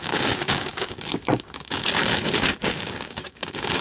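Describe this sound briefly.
Clear plastic bags holding plastic model-kit runners crinkling as they are handled and lifted out of the box, an irregular run of crackles.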